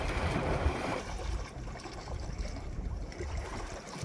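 Wind rumbling on the microphone over the sea washing against rocks. The water's hiss drops away after about a second.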